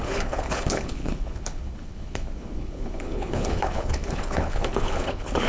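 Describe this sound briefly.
Hands handling a large glossy packaged box, with faint crinkling and rustling and a few light clicks and taps as the fingers slide over it and grip its edge.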